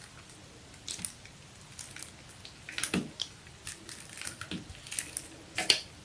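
Metallic slime being scraped and pressed with a spatula in a plastic bowl: faint, scattered sticky squishes and small clicks, loudest about six seconds in.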